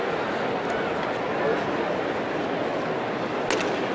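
Steady murmur of a ballpark crowd, then about three and a half seconds in a single sharp pop as the pitch smacks into the catcher's mitt.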